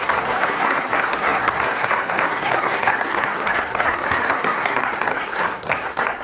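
A large audience applauding steadily, the clapping thinning out near the end.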